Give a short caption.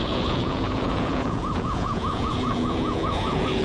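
A police siren wailing in a fast, steady warble throughout, over a motorcycle engine that revs up and down as it rides.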